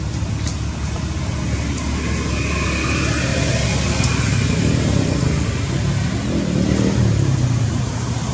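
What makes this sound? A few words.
vehicle engine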